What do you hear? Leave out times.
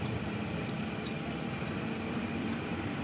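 Steady workshop hum.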